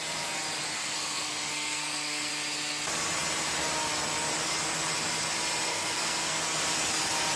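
Gas-powered demo saw (cut-off saw) running flat out, its abrasive wheel cutting through the steel cab mount on a truck frame: a steady engine note under the hiss of the wheel grinding metal. It starts suddenly just after the beginning and gets a little louder about two and a half seconds in.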